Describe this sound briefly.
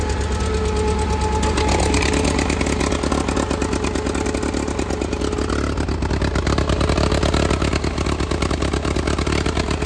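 Ingersoll 4016 garden tractor's engine running steadily, a fast even beat with a steady whine over it.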